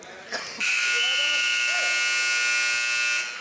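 Gym scoreboard buzzer sounding once, a steady, loud electric buzz of about two and a half seconds starting about half a second in, signalling the end of the wrestling period.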